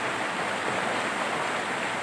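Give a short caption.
Flood-swollen, muddy river rushing over rocks in rapids.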